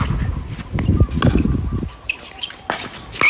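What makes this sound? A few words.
pickleball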